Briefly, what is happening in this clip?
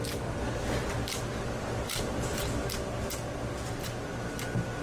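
Long knife scraping and clicking against the rib bones of a giant tuna as the loin is cut away from the frame, in irregular sharp ticks and short scrapes, over a steady low hum.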